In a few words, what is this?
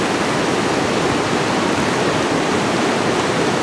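floodwater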